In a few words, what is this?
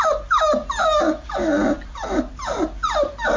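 dog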